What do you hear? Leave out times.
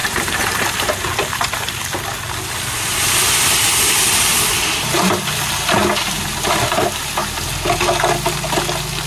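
Heavy diesel engine of a construction machine running steadily.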